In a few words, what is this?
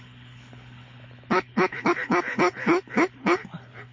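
duck call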